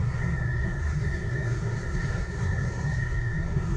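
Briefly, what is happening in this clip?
Sport-fishing boat's engines running under way, a steady low rumble with water rushing past the hull.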